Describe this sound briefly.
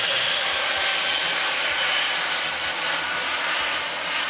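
Airbus A380's four jet engines at takeoff power as the airliner climbs out overhead.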